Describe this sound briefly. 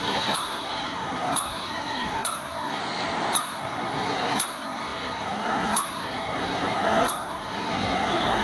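Motor and gears of a battery-operated plush jumping puppy toy whirring.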